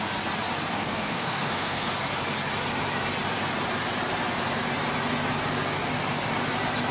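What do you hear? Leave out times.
Steam locomotive standing in steam, with a steady loud hiss of escaping steam and a faint low hum beneath it.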